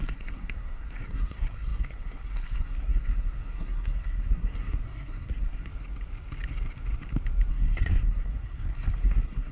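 Wind buffeting the microphone of a bicycle-mounted action camera while riding, a rough low rumble that swells around eight seconds in, with a steady faint whine and light clicking and rattling from the bike.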